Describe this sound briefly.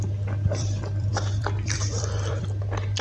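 Close-up eating of chicken curry and rice by hand: wet chewing and mouth smacking in short irregular bouts.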